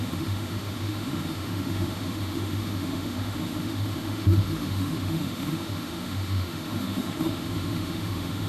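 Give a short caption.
Flsun V400 delta 3D printer running a print: a steady mechanical hum from its motors and fans.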